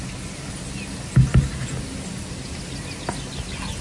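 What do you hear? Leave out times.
Wooden spatula knocking against a small wooden serving box as caramelized onions are scraped off into it.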